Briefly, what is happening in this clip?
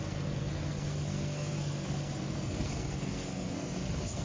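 Mitsubishi Fuso truck's diesel engine running under way, with road noise, heard from inside the cab.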